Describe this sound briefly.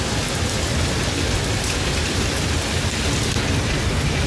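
Heavy rain falling steadily through trees.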